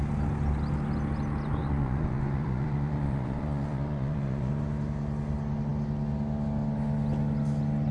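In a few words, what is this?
vehicle engine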